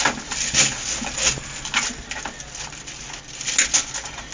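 Pliers cutting and stripping the plastic insulation of a white electrical cable: a series of short clicks and scrapes, the sharpest about four seconds in.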